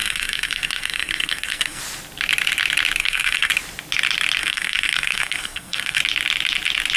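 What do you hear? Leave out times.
Keys of a Ginkgo65 gasket-mounted mechanical keyboard being typed on: polycarbonate plate with plate and case foam, broken-in Novelkey Cream linear switches and GMK ABS keycaps. Fast typing in bursts with short pauses between them.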